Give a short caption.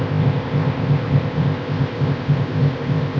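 Electric pedestal fan running.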